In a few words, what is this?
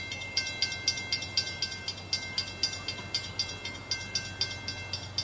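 train horn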